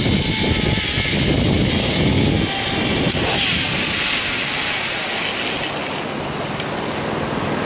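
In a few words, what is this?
zipline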